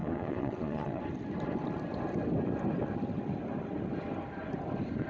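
Wind buffeting the microphone in uneven gusts over a steady harbour rumble, with a faint steady hum underneath.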